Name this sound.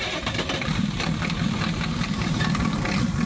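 diesel engine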